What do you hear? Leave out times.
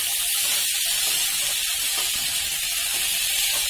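Chopped drumstick (moringa) leaves frying in hot oil in a steel kadhai, a steady sizzle, stirred with a steel spatula that scrapes lightly now and then.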